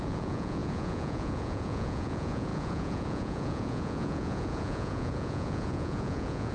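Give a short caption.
Fountain 47 powerboat running at speed on its triple Mercury 1350 engines: a steady, even drone mixed with wind and water rushing past the hull.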